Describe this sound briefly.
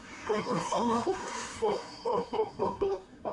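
A man coughing harshly from the burn of hot sauce, mixed with loud bursts of laughter from another man.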